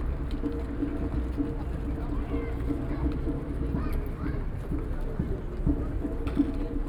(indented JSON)
{
  "title": "Katharinen-Treppe, Dortmund, Germany - onebillionrising, steps n drum...",
  "date": "2018-02-14 16:00:00",
  "description": "...starting at the St Katherine steps and walking towards the meeting point for the onebillionrising dance/ campaign / “flash mop”; enjoying the sound of steps rushing upstairs and downstairs; the sound of a drum getting closer, voices louder…\nglobal awareness of violence against women",
  "latitude": "51.52",
  "longitude": "7.46",
  "altitude": "87",
  "timezone": "Europe/Berlin"
}